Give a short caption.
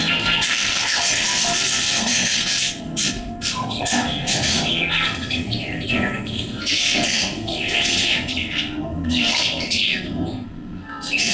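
Parrot chicks in the nest calling over and over with harsh, noisy chirps.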